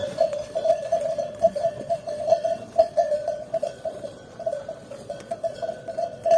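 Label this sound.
cowbell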